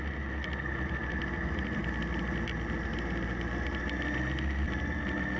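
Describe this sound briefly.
Motorcycle engine running while riding, recorded from the bike itself, under a steady low rumble.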